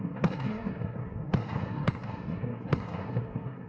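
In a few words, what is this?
fireworks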